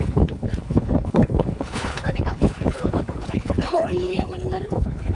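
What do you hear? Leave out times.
Strong wind buffeting the microphone throughout, a loud, uneven low rumble that swells and drops in gusts.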